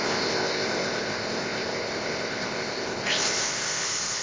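Workshop dust extractor running steadily with a low hum and airy hiss. About three seconds in, a handheld rotary power sander starts up with a quickly rising whine and keeps running, ready for sanding the turned piece.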